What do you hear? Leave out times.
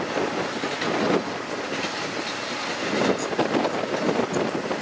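Intermodal freight train of double-stack container well cars and trailers on flatcars rolling past, a steady rumble with repeated clatter of wheels over the rails.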